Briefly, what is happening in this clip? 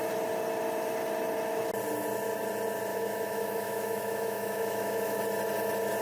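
Air spray gun hissing as it sprays clear finish onto wood, over a steady mechanical hum with several steady tones.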